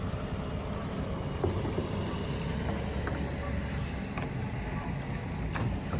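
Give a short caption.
A small boat moving through floodwater: a steady low rumble of water and wind on the microphone.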